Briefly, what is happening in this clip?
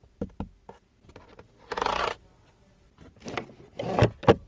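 A hand rubbing, scraping and tapping on the Geely Galaxy E8's interior trim.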